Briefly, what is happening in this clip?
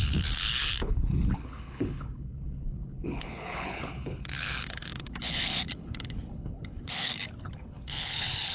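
Fishing reel ratcheting in repeated bursts of fast clicking.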